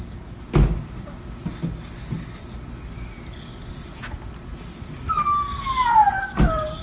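A cat meows once near the end, a long call falling steadily in pitch. A sharp thump about half a second in is the loudest sound, with a second thump just before the meow ends.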